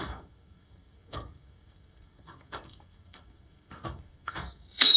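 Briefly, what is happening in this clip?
A setting block falls out of a hand gripper and clatters down.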